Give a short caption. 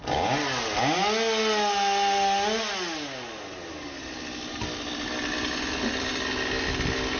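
Two-stroke gas chainsaw running in a tree, revved up to full speed and let back down to idle several times, as in a series of cuts, with a steady idle between the bursts.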